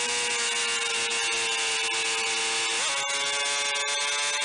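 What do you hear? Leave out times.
Motorcycle engine running at steady high revs over rushing wind, its pitch stepping abruptly a few times with throttle or gear changes.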